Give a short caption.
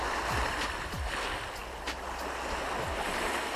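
Small waves washing onto a pebble beach, a steady hiss that swells and eases, with a few low thumps of wind or handling on the microphone.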